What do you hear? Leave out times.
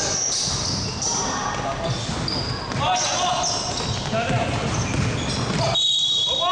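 A basketball bouncing on a wooden sports-hall floor during a game, mixed with players calling out to each other, all echoing in a large hall.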